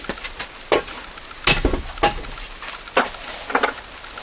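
A handful of separate knocks and clunks as hand tools are put down and picked up on a workbench. The loudest, a heavier thump, comes about a third of the way in.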